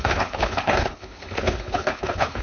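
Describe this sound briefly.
Hand-crank spiralizer cutting a zucchini into noodles: a fast, dense crunching and clicking as the crank is turned and the blade shaves the zucchini.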